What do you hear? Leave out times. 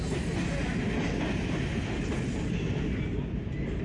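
Class 104 diesel multiple unit running along the line, heard from the driver's cab: a steady diesel rumble with wheel-on-rail noise.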